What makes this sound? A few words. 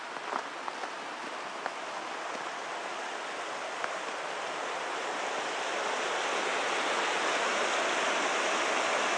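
creek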